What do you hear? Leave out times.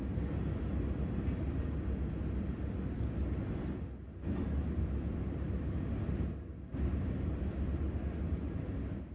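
Steady low roar of a gold-melting furnace.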